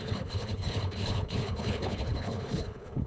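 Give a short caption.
Abrasive tool scraping a wooden branch in a fast run of strokes as it is shaped into a stick, pausing briefly a few times.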